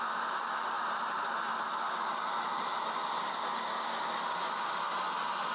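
CNC twist-turning lathe running: a steady whooshing whir of the machine's motor and dust extraction, with a faint low hum underneath.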